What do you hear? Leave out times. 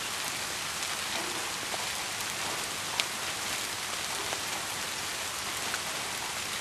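Steady rain.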